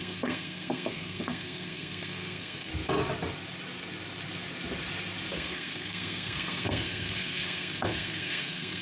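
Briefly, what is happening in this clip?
Chopped onion and bell peppers sizzling in oil in a nonstick frying pan, while a wooden spatula stirs them, scraping and clicking against the pan.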